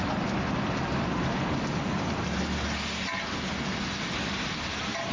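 Sliced vegetables frying on a large flat iron tawa, with a steady sizzle over a low rumble, as tomatoes go onto the hot plate and a metal spatula stirs through them. There is a sharp scrape or knock about three and a half seconds in.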